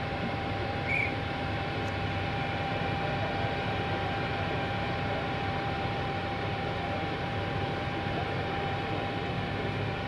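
Heavy machinery running steadily, a constant whine over a mechanical drone, with a short squeak about one and a half seconds in.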